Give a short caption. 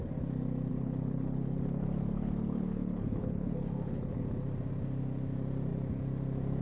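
Benelli TRK 702 X motorcycle's parallel-twin engine heard from on board while riding, its revs rising and falling with the throttle.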